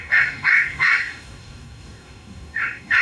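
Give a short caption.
Friction turkey call worked by hand to imitate the plain yelp of a wild turkey hen.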